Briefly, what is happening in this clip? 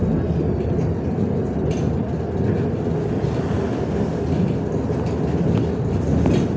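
Inside a MAZ-105 city bus under way: steady engine and road rumble with rattles and knocks from the body.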